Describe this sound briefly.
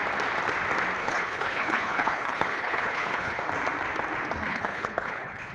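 Congregation applauding at length.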